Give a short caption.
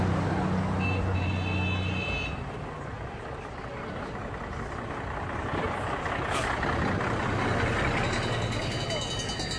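Engines of WWII-era military vehicles driving slowly past at close range: a jeep.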